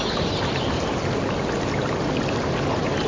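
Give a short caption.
Steady rushing of running water like a stream, with short high chirps recurring throughout.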